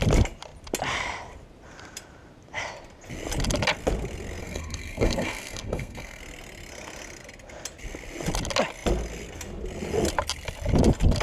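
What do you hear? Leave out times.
BMX bike rolling over stone and brick paving.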